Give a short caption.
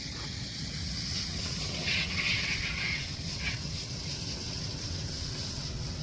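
Steady hiss of water spraying from a hose wand onto fresh concrete, washing off the surface layer to expose the embedded oyster shells.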